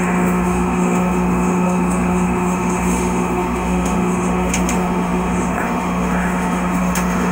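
Steady low hum of running aquarium equipment, with two faint clicks about five and seven seconds in.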